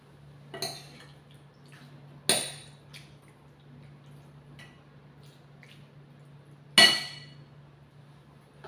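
Dishes and kitchenware being handled: about five separate knocks and clinks, the loudest a ringing clink about seven seconds in, over a steady low hum.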